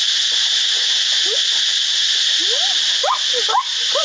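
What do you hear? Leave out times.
Forest stream ambience.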